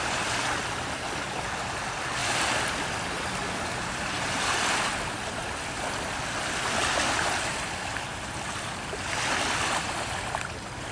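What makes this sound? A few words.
waves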